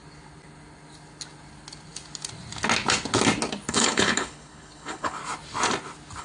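A handful of plastic pens set down on a desk beside a binder, clicking and clattering for about two seconds, starting about two and a half seconds in. A few softer scratches and taps follow as a pencil is picked up and put to the paper.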